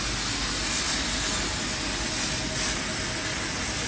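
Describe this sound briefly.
Laser cutting machine cutting titanium sheet: a steady hiss of the gas jet at the cutting head.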